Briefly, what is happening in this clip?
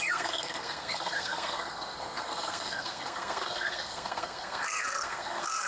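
A flock of ducks and gulls calling on a pond: a steady chatter of many short whistled calls.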